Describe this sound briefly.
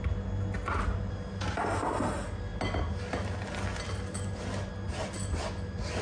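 Dishes, cutlery and glassware being handled: scattered clinks and knocks.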